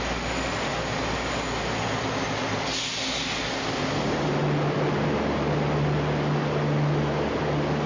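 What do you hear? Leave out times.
Landing Craft Air Cushion hovercraft running their gas turbines and lift fans inside a ship's well deck.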